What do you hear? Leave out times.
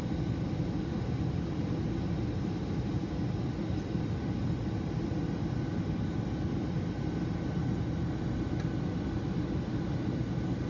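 Jet airliner cabin noise in flight: steady engine and airflow rumble heard inside the cabin, with a few faint steady tones above it.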